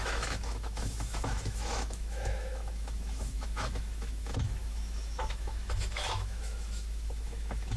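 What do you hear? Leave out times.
Pencil scratching and a round template rubbing and tapping against a painted wooden board ceiling as a circle is traced out for a cut-out.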